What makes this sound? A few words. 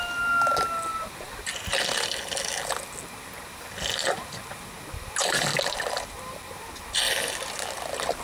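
cow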